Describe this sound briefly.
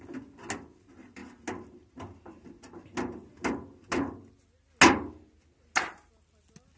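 Thin tin sheet of a cooking-oil can being bent and handled: a run of sharp metallic pops and clanks.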